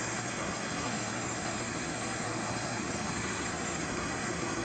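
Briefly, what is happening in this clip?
Truck engine idling steadily.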